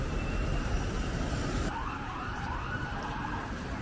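Low traffic rumble, then from about two seconds in an emergency vehicle siren wailing, its pitch rising and falling.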